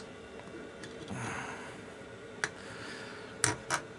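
Kickstarter shaft and return spring being worked into a Simson M500 engine's aluminium crankcase by hand: quiet handling noise with a soft swell about one and a half seconds in, then three short sharp clicks near the end.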